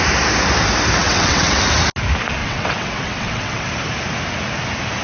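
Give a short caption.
Steady rushing of flowing river water over rocks, broken by a few abrupt cuts, with a low hum in the first part.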